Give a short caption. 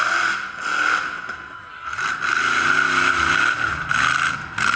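Rock bouncer buggy's engine revving hard in repeated rising and falling bursts as it climbs a steep dirt hill.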